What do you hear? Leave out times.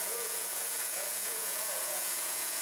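Automated arc-welding torch laying a weld overlay on a horizontal drum: the arc gives a loud, steady crackling hiss, with a faint steady hum underneath.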